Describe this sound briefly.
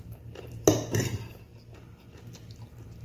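Metal fork clinking and scraping against a ceramic plate.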